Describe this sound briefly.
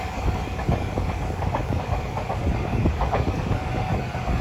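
A train rumbling away into the distance.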